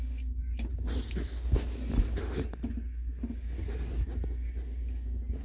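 A steady low hum, with scattered light knocks and rustles from the phone being handled and moved about, the loudest about one and a half seconds in.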